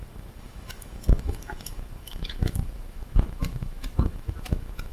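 Scattered, irregular light clicks and knocks over faint room noise, with two louder knocks about a second in and near the middle.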